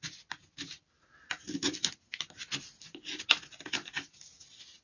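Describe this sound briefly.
Hand-held karambit with a saw-blade steel blade shaving and whittling hard wood: faint, irregular scraping cuts and small clicks in short spells.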